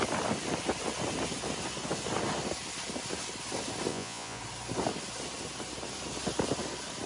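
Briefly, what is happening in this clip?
Wind on the microphone and water splashing past a moving river boat.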